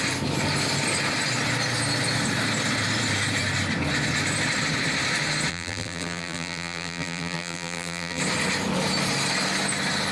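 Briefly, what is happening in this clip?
Heavy diesel equipment working: a large diesel engine running steadily under a dense, harsh high hiss.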